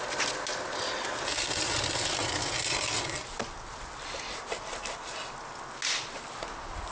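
Kitchen knife cutting raw bison meat on a wooden cutting board, with sharp knocks of the blade on the board; the loudest knock comes near the end.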